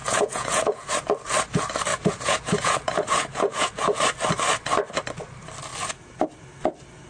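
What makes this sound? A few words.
grater and knife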